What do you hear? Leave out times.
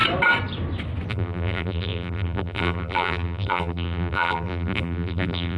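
Steel bricklaying trowel tapping hollow red clay bricks as they are bedded in mortar: about a dozen sharp ringing clinks at irregular intervals, over a low steady hum.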